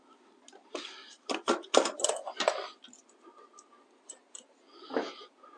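Clattering and clicking of hard parts and tools being handled, with a burst of clatter about one and a half seconds in and a few single clicks later. These are the sounds of a planer's parts being gathered for reassembly.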